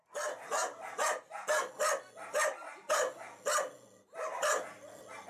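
A large shepherd-type dog barking over and over, about two barks a second, with a short pause about four seconds in.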